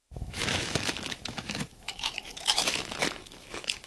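Irregular crinkling and crunching noises, heard through the answering-machine recording at the start of a caller's message.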